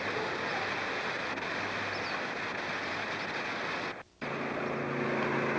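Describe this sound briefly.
Steady rushing of river water.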